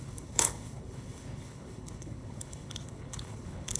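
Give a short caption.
Scissors snipping open a small candy-kit packet: a few short sharp snips.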